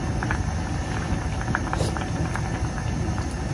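Pot of sour curry simmering on a gas stove: faint, steady bubbling with small irregular pops and ticks.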